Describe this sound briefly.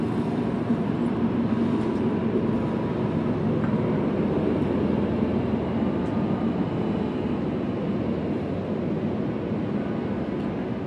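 Steady outdoor mechanical drone with a hissing edge and a faint held hum.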